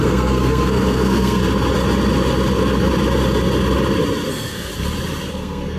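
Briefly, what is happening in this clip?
JCB 3DX backhoe loader's diesel engine running under hydraulic load while the backhoe bucket scoops and throws river water over the machine, with water splashing.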